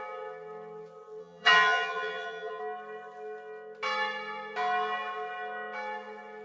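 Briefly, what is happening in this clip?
Two bronze church bells, one cast in 1772, swinging on their original yokes and clappers and ringing together.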